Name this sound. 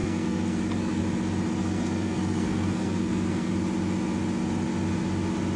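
boat engine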